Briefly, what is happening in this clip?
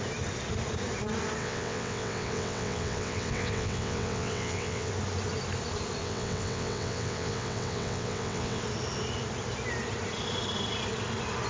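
Steady buzzing hum of a honeybee colony on the open frames of a nuc box.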